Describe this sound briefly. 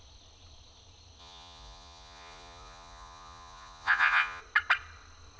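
Turkey yelping.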